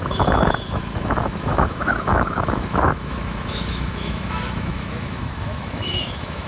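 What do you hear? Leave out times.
Steady low road and engine rumble from a moving vehicle, with wind buffeting the microphone in gusts. A few brief, high horn toots from surrounding traffic come through.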